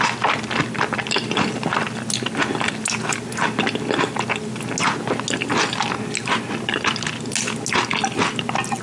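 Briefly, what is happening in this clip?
Close-miked chewing and biting of fresh mozzarella and tomato in balsamic dressing: wet mouth clicks and crunchy bites, thickest in a few clusters, with wooden chopsticks scraping and tapping on the platter.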